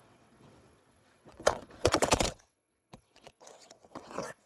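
Handling noise from the camera being grabbed and moved close to its microphone: a sharp knock about one and a half seconds in, then a quick cluster of loud knocks and clatter, followed by scattered light clicks and rubbing.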